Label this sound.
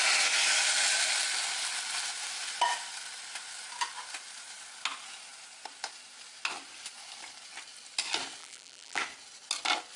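stirring pot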